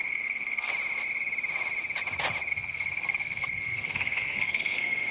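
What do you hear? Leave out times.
Crickets trilling at night.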